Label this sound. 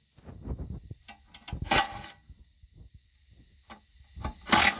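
impact driver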